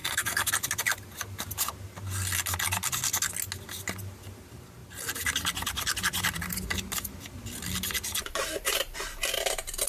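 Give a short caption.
Scissors snipping through a sheet of paper along a drawn border line.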